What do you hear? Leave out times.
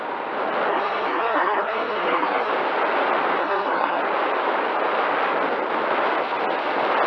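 Rushing airflow buffeting the onboard action camera's microphone on an RC glider in flight, a steady roar that swells and eases as the plane's speed and the wind change.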